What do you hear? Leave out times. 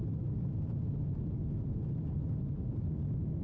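Steady cabin noise of a Boeing 777-200 climbing after takeoff: its jet engines and the air rushing past make an even, loud, low rumble.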